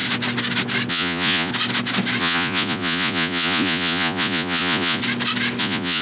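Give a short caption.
LEGO Mindstorms 'Tilted Twister' Rubik's cube solver at work: its motors turn and flip the cube in quick succession, giving a continuous rapid clicking and scraping rattle of plastic parts and cube layers, over a steady faint hum.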